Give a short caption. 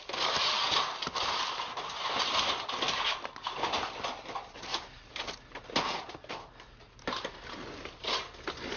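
Junk in a dumpster being shoved and pulled loose by hand: irregular clattering knocks and scraping of items rubbing against each other.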